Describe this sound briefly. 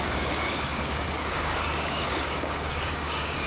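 Small sea waves washing and swirling over rocks at the water's edge, a steady rush of surf.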